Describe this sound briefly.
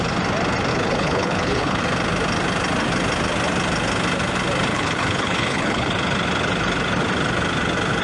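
A steady mechanical hum, like an idling engine or machinery running, over outdoor background noise.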